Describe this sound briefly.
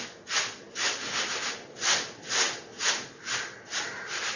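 Split moong dal rustling and scraping in a plastic sieve shaken by hand, sifting the fine powder out from the split halves. It is a dry, steady hiss.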